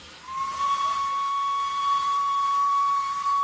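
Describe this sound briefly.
Steam whistle of WP-class 4-6-2 steam locomotive 7161, sounding two long, steady single-note blasts with a short break between them.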